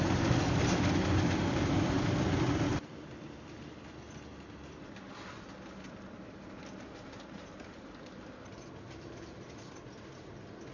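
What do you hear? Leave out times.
Steady road and engine noise inside a moving campervan's cab.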